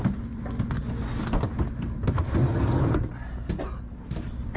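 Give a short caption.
Knocks, clatter and rustling as a black sea bass is handled and put into a cooler on a fishing boat's deck, over a steady low drone.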